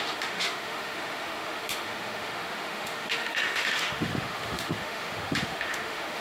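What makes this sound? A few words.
plastic blocks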